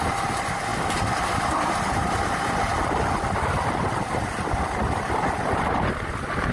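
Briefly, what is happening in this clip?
A self-loading concrete mixer's engine running steadily while its drum discharges concrete down the chute. A steady whine comes and goes over it, with a few short knocks.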